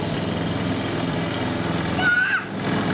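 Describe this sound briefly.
Craftsman gas walk-behind lawn mower engine running steadily.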